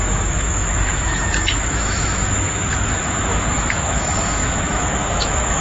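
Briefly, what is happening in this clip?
Insects trilling steadily in a high-pitched tone, over a low rumble.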